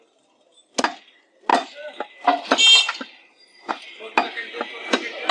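A large butcher's chopping knife hacking beef on a wooden log chopping block: sharp chops at an irregular pace, about ten in all, with a short pause near the start.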